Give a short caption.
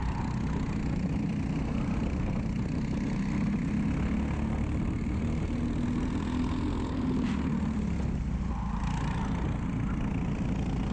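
Briggs & Stratton LO206 single-cylinder four-stroke kart engines at racing speed, the engine note rising and falling as the karts accelerate and lift through the corners, over a steady rush of wind noise.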